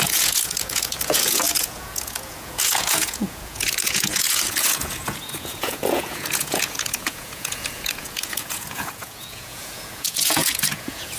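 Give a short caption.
Knife sawing through the crisp, sesame-topped crust of a freshly baked braided bread: a run of crackling cutting strokes with the crinkle of parchment paper under the loaf.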